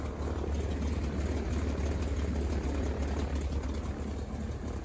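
Cessna 310's six-cylinder Continental engine running steadily with its propeller turning, a strong even low drone. It is a ground run to check that the new intake coupling and drain line have cured the oil leak.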